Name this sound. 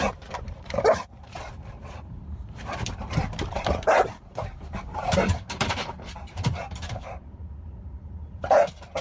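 dog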